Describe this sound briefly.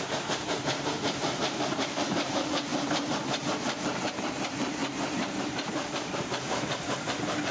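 Furness Railway No. 20, an 1863 Sharp Stewart steam locomotive, chuffing at a quick, even beat as it works towards and past, hauling coaches.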